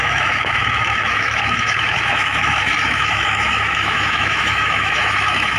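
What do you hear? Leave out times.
Tractor diesel engine running steadily while pulling a plough.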